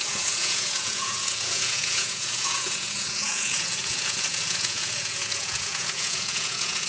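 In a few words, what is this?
frying pan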